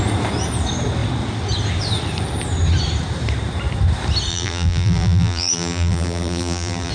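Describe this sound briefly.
Small birds chirping faintly, a string of short high chirps and quick rising and falling whistles.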